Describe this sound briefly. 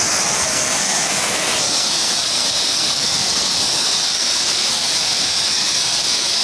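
Large multi-tiered waterfall and the rocky rapids below it, rushing steadily.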